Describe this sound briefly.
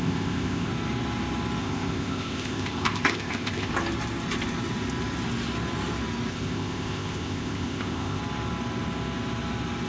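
Case CX80 excavator's diesel engine running steadily under digging load, heard from inside the cab, with a steady hydraulic whine over it. A few short knocks come through as the bucket works the dirt.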